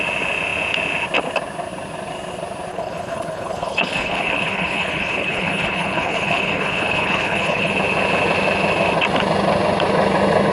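Diesel-electric locomotive hauling a passenger train as it approaches, its engine and running noise growing louder toward the end. A steady high-pitched tone runs through much of it, with a few sharp clicks.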